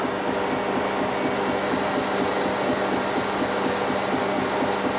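Trawler deck machinery running steadily and loudly, a continuous mechanical noise with a fast, even pulse and a steady hum underneath.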